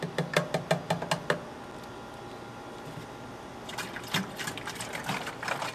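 Metal spoon stirring fertilizer into water inside a plastic watering can, a quick run of clinks lasting about a second and a half. From about three and a half seconds in, the can is shaken and the water sloshes around inside it to dissolve the fertilizer.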